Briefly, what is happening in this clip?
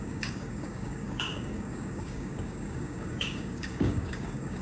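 A few light, sharp clicks and taps from a metal fork and mouth sounds while food is tasted and chewed, over a steady low hum.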